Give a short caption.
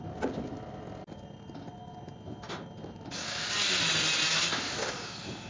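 Metal fibreglass roller rolling over wet resin and glass mat.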